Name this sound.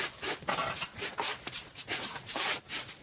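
scraping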